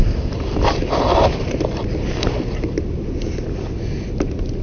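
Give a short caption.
Wind buffeting the camera microphone, a steady low rumble, with scattered small clicks and knocks of handling over it.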